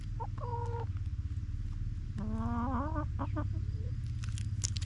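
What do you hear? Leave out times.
Hens clucking while feeding.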